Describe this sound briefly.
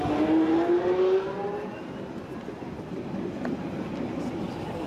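London Underground 1996-stock train's GTO inverter propulsion pulling away.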